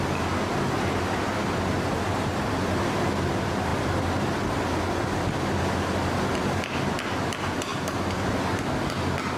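A quick series of sharp metallic clicks and taps from about six and a half seconds in, from hand work on a stainless steel Mac 3 laryngoscope blade while its lamp housing is fitted. Under it runs a loud, steady rushing noise with a low hum.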